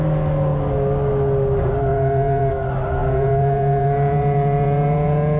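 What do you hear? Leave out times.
Mk5 Ford Fiesta's swapped-in 1.7 Puma four-cylinder engine with a decat Milltek exhaust and 4-2-1 manifold, heard from inside the car on track.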